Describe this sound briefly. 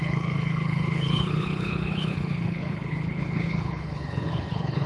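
Small motorcycle engine running at low speed as the bike is ridden slowly around a tight circle, a steady low drone with a thin higher tone wavering above it.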